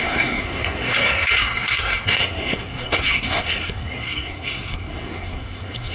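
Light clicks and knocks from handling a threaded aluminium coilover shock body and its parts on a workbench, bunched about one to two and a half seconds in, then a few faint ticks and quiet rubbing.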